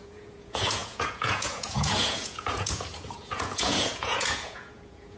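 American bully dog fussing at a toothbrush held to its mouth, making mouth and throat noises: a string of short, noisy bursts starting about a second in.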